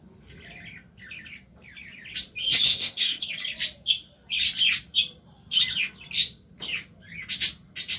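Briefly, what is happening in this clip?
Small birds chirping: rapid runs of short, high notes in irregular bursts, with brief pauses between them.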